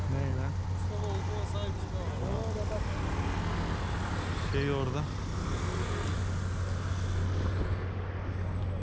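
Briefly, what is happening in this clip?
A steady low engine drone.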